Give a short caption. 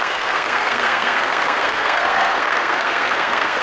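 An audience applauding.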